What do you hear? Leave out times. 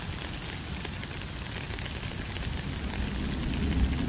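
Steady rain falling, an even hiss with scattered drops ticking.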